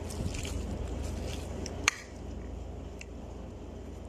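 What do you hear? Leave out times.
Metal spoon scraping and clinking against a ceramic plate of rice.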